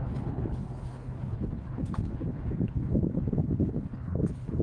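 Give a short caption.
Wind buffeting the microphone beside a charcoal grill.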